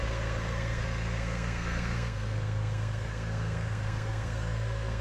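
A boat's engine running steadily under way, with rushing wind and water noise. Its note shifts slightly about halfway through.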